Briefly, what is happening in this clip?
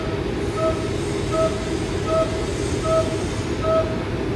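Haas VF2 SuperSpeed vertical machining centre high-speed roughing 4140 pre-hardened alloy steel with a 5-flute end mill at 9664 RPM. The machine and cut make a steady loud noise.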